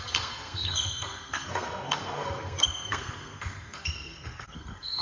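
Table tennis rally: the celluloid-type plastic ball clicking off rubber paddles and bouncing on the table in quick irregular back-and-forth, the hits ringing in a large hall.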